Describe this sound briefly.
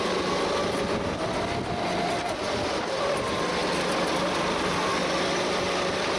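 Sodi racing kart's engine running at race pace, heard up close from on board.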